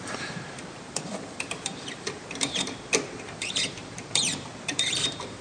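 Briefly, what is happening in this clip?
Small M4 hand tap being turned into a brass part with a tap wrench, cutting thread.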